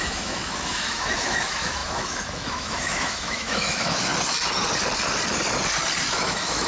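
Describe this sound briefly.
Large-scale brushless electric RC cars racing on a dirt track.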